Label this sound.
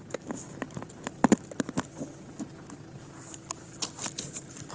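camera handling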